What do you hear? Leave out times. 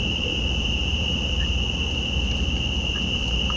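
Raccoons eating dry food from dishes, with scattered clicks and crunches as they chew and nose the bowls, over a steady high insect trill.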